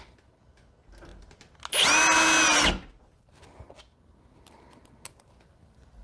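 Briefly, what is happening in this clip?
Cordless drill driving two short screws into a doorknob mounting plate.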